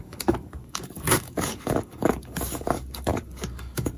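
A knife blade slitting the packing tape on a cardboard shipping box: a series of short, irregular scratching and tearing strokes.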